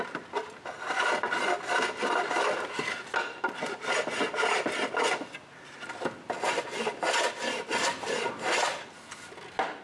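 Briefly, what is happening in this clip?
Hand plane shaving a caulking bevel along the edge of a wooden plank: a run of short cutting strokes in several groups, with brief pauses between them.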